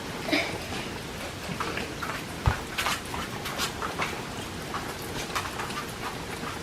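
Cats eating from food plates on the floor: a scatter of small clicks and crunches from chewing and plates knocking, with one thump about two and a half seconds in.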